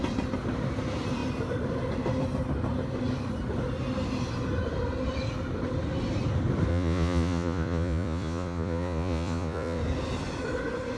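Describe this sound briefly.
Double-stack intermodal freight train rolling past at close range: steady rumble of steel wheels on the rail, with a steady tone running through it and a few scattered clicks.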